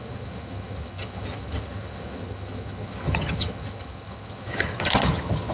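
Mostly quiet, with a few faint small clicks; about four and a half seconds in comes a louder rustling scrape, followed by a few sharp clicks near the end.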